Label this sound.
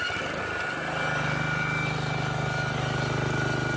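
lawn mower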